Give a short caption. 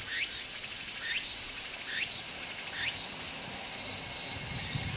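Large brown cicadas (Graptopsaltria nigrofuscata) shrilling in a steady, continuous chorus.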